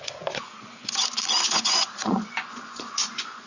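Light clicks and rustling handling noise, a scattered few at first, then a dense flurry of them a little after half a second in, and a couple more near the end.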